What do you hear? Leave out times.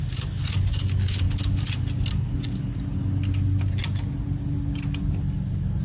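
Ratchet strap being cranked tight around a mini skid steer's track tensioner, to compress it and push the grease out.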